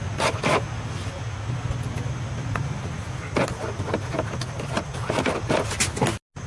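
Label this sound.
ambient noise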